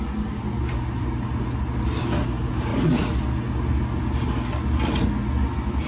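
Rustling and scraping of a woven seagrass basket drawer being pulled and handled in a wooden shelf unit, in a few short bursts. A steady low machine hum runs underneath.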